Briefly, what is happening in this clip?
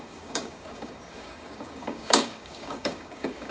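Scattered plastic clicks and knocks from handling the parts of a Bosch Rotak 34-13 electric lawnmower during assembly, with its red power cable worked along the handle.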